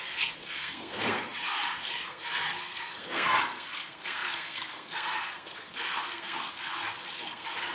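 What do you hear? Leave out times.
Rhythmic hand-milking of a cow: streams of milk squirting from alternating teats into a steel pail partly full of frothy milk, giving a steady series of liquid hisses and splashes.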